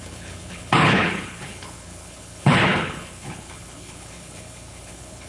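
Two loud clatters of folding chairs striking a wooden stage floor, about a second and two and a half seconds in, each ringing briefly, followed by a smaller knock.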